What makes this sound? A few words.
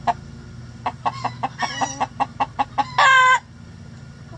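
chicken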